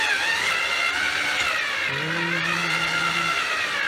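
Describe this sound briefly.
The 1000 W under-counter motor of a Multi-Chef built-in mixer runs at speed two, turning its stainless bowl and dough hook to knead bread dough. Its whine holds steady in level but wavers up and down in pitch.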